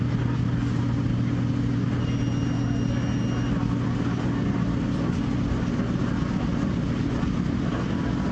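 Pizza-restaurant ambience: a steady, low mechanical hum from the restaurant's equipment. A high steady tone sounds for about a second and a half, about two and a half seconds in.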